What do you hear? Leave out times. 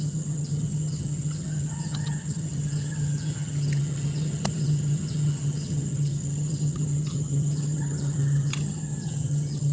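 Chickens clucking in the background over a steady high-pitched whine, with a few sharp clicks.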